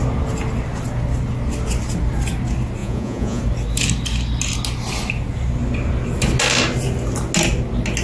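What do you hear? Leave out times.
Folding hex key set turning the bow sight's mounting bolts loose: scattered small metallic clicks and ticks.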